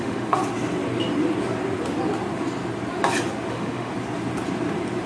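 Steady low background hum, with a few faint clicks of a spoon against bowls as thick poppy seed paste is scooped into curd.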